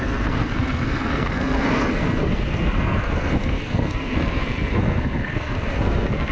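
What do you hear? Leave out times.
Wind buffeting the microphone of a mountain bike rider's camera during a descent, over a continuous low rumble, with frequent short knocks and rattles from the bike on rough trail.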